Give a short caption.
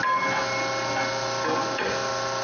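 Hyd-Mech S-25A hydraulic horizontal band saw running with a steady hum.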